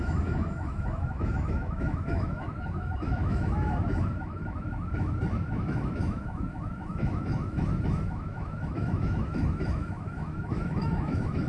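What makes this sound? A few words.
crane alarm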